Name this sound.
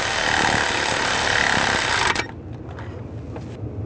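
power tool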